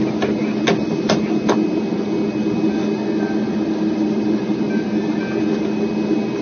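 A steady low hum, with three sharp clicks between about a half and one and a half seconds in: maple and mahogany end-grain strips knocking together as they are pushed into a checkerboard.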